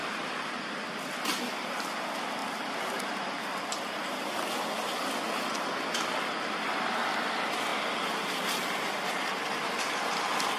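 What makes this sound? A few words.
ambient noise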